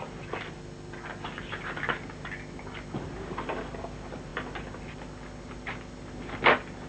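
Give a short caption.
Metal chains on a person's wrists clinking and a heavy canvas sack rustling as it is handled and pulled up around him.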